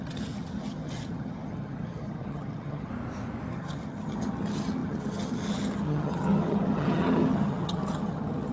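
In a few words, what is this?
road traffic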